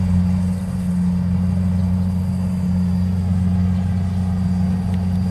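Rice combine harvester engine running at a steady pitch, heard as a low, even drone.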